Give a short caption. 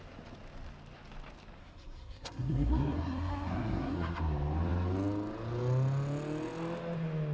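Chevy Cruze 1.8-litre four-cylinder with a ZZP cat-back exhaust pulling away and accelerating hard. The engine note climbs and drops back several times as it shifts.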